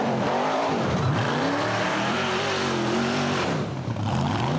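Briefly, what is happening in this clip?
Rock bouncer buggy's engine revving hard again and again, its pitch surging up and dropping back in quick swings as the throttle is worked under load.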